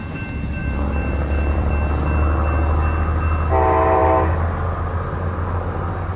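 Approaching Union Pacific diesel locomotive with a steady low engine rumble, sounding its multi-note air horn: a short blast about four seconds in, then a long blast near the end.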